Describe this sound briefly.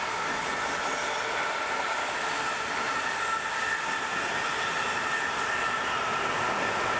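Freight wagons rolling past close by on electrified double track: first a long train of tank wagons with steady wheel and rail noise.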